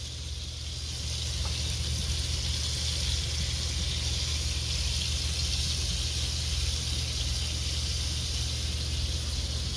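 Bacon cheeseburger patties sizzling steadily in bubbling fat on a Lodge cast iron griddle, with a low steady hum underneath; the sound cuts off suddenly near the end.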